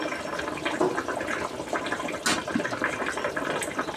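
Cooking oil heating in a karahi on a gas stove, crackling faintly and irregularly as it starts to sizzle. A single sharp click comes a little under two and a half seconds in.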